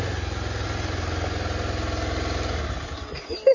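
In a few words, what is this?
motorcycle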